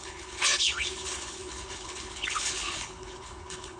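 Budgerigar giving a loud, high-pitched two-part chirp with quick pitch glides about half a second in, then a fainter short chirp about two and a half seconds in.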